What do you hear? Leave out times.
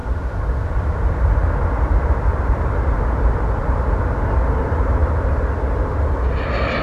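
A distant jet airliner's engines, a low rumble that slowly grows louder.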